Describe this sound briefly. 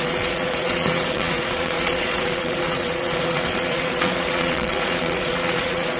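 Stick (SMAW) welding arc burning on steel, crackling steadily without a break, with a steady hum underneath.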